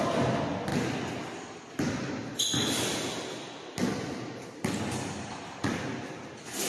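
Balls bouncing on a gym's hardwood floor, sharp thuds about once a second, each ringing on in the echoing hall, with a short sneaker squeak about two and a half seconds in.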